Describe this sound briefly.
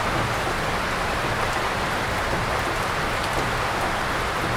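Steady rain falling on a dense forest, an even, unbroken hiss with no pauses or distinct events.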